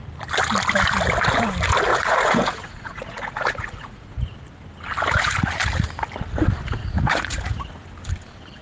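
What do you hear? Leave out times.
Shallow muddy water sloshing and splashing in several separate bursts as a person wades and gropes through the mud with their hands, with small wet clicks between.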